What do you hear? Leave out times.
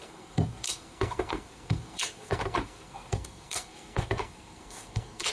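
A rubber stamp on a clear acrylic block being tapped on an ink pad and pressed onto card on a table.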